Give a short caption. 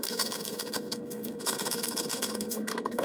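Kitchen work sounds: quick runs of clicking and clattering from utensils and dishes.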